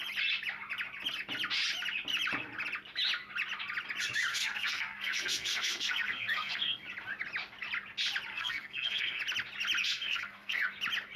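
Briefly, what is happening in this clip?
Cockatiels chattering and squawking without pause, many short calls overlapping.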